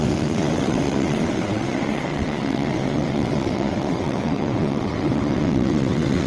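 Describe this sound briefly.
Rough sea surf breaking on a pebble beach: a continuous rushing noise.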